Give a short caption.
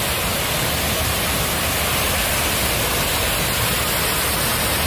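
Fountain water falling and splashing into its basin, a steady rushing.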